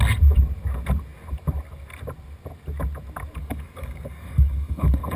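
Irregular low thumps and knocks from a Jackson Dynamic Duo tandem whitewater kayak rocking against the pool side, with water lapping at its plastic hull.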